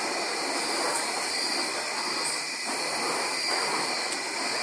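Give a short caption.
A steady, pulsing chorus of night insects, over the rough whooshing of the flaming wicks on spinning fire staffs as they circle.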